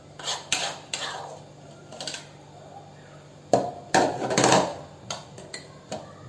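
A spoon clinking and scraping against glass as thick whipped dalgona coffee is dolloped into a glass. There are scattered knocks at first, a louder run of knocks and scraping around the middle, then a few light clicks.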